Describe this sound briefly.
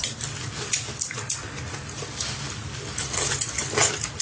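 Close-miked eating: wooden chopsticks clicking and scraping against a ceramic bowl, with noodles and broth being slurped and chewed, in a quick, irregular run of clicks and mouth sounds.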